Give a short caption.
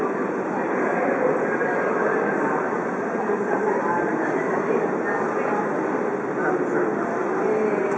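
Crowd ambience at a busy pedestrian crossing: many voices mixing into a steady murmur over a continuous city rumble.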